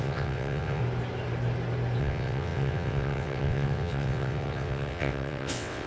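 A cat's small ball toy is batted across a wooden floor with a few faint taps, then near the end lands in a plastic-lined wastebasket with a brief rustle and clatter of the plastic bag. A steady low appliance hum runs underneath.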